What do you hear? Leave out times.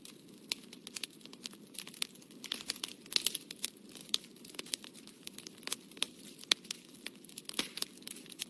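A fine brush dabbing and scratching on watercolour paper, heard as dense, irregular faint ticks and crackles over a steady low room hum.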